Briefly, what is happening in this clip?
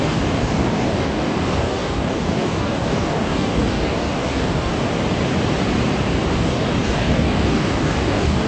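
Continuous wash of ocean surf heard from above the beach, a steady even noise with no single waves standing out.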